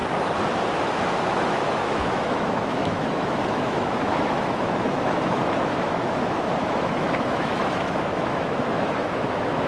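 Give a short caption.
Steady, loud rush of running water.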